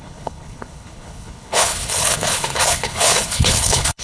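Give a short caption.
Hands sifting and picking through raw rice on a metal tray: grains rustling and rubbing against the metal, with small clicks and a soft thump.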